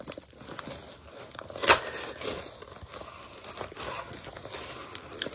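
Scissors cutting and prying into a taped cardboard box, with irregular scraping, tearing and crinkling and a sharp snap about one and a half seconds in.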